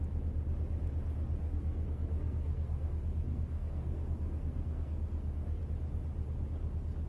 Venables, France - Boat
A big industrial boat is passing by on the Seine river, by night. We don't see anything but we ear it.